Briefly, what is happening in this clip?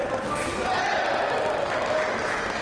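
Fencers' shoes squeaking and stepping on the piste, with voices in a large hall.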